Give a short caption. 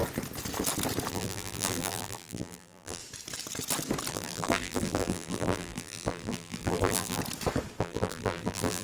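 Paintball markers firing in rapid strings, with paintballs smacking against the inflatable bunker close by.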